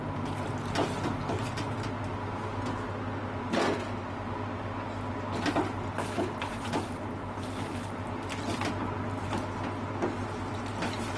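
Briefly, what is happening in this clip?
Pork and vegetables sizzling in a frying pan as they are stir-fried with chopsticks, with scattered sharp clacks of the chopsticks knocking and scraping against the pan.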